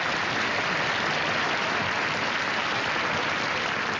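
Large banquet audience applauding, a dense, steady clapping.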